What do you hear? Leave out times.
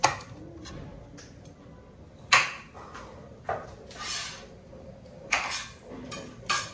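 Kitchen food-prep clatter.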